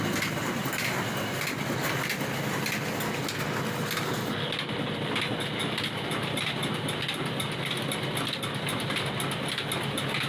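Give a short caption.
Old 24 hp single-cylinder horizontal diesel 'black engine' running steadily under load, belt-driving a flour mill (atta chakki): an even, rapid run of knocks from the engine over a steady low hum from the flywheels, belt and mill.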